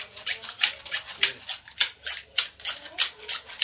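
Green carrizo (giant cane) being split lengthwise with a knife into weaving strips: a fast, uneven run of sharp crackling snaps, about five or six a second, as the blade works along the stalk.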